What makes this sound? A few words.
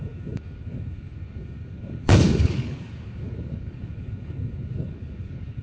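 tank gun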